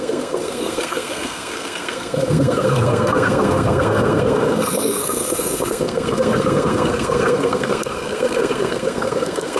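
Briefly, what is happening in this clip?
Scuba regulator breathing underwater.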